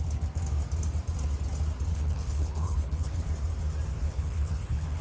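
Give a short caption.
Car engine idling with a deep, steady exhaust rumble, its exhaust fumes filling the building.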